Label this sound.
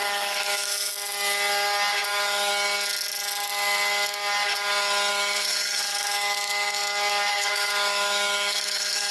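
CNC router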